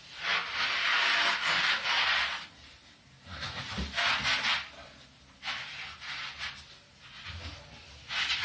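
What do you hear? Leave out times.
Plastic pipe of a wall-mounted recuperator rubbing and scraping against the bore of a drilled wall hole as it is pushed through, in about five separate strokes.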